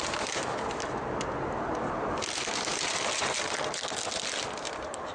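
Thin paper instruction leaflet rustling and crinkling as it is unfolded and leafed through by hand. It gets louder for about two seconds around the middle.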